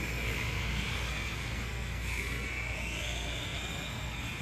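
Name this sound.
RC car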